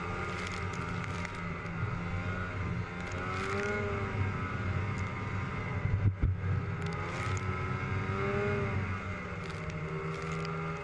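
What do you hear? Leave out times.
Old Polaris 450cc two-stroke snowmobile engine running under way through deep snow.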